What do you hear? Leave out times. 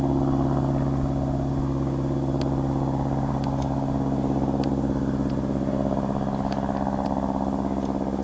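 A 1942 de Havilland Tiger Moth's four-cylinder Gipsy Major engine running steadily as the biplane flies past.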